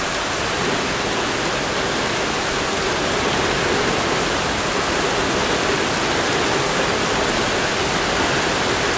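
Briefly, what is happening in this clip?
Steady rain falling, an even hiss with no single drops or thunderclaps standing out.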